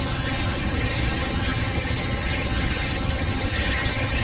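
Steady, high-pitched chorus of insects, running without breaks, over a faint low rumble.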